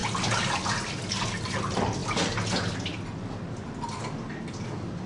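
Water running from a kitchen spray tap into a stainless steel pot, with clinks of steel utensils being rinsed. The water stops a little over halfway through, leaving only faint handling sounds.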